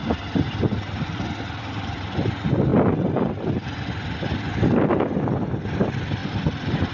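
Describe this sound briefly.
A Honda motorcycle riding along a road, its engine running steadily under a loud, gusty rush of wind buffeting the microphone.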